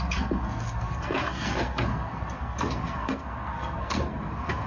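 Wood fire at the open firebox door of a small wood-fired Fowler 0-4-0 steam locomotive that is still raising steam. Irregular sharp clicks and knocks, about ten of them, sound over a steady low rumble.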